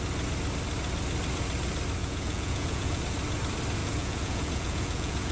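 Chevy engine idling steadily, warmed up to running temperature.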